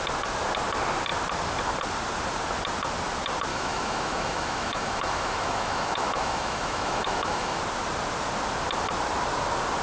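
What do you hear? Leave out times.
Small plastic buttons clicking, mostly in quick pairs at irregular intervals, faint over a steady hiss: buttons being pressed to step through channels while searching for the FPV camera's video signal.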